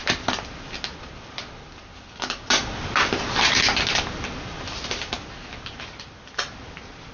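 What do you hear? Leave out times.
Paper and card being handled.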